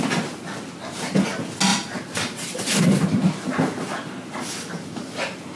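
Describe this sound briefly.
A puppy and a small dog play-fighting: irregular scuffling and dog noises throughout.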